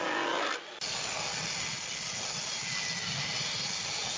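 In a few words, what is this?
woodworking machines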